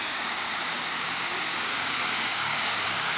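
Water rushing steadily over a small concrete weir in an irrigation channel, growing slightly louder toward the end.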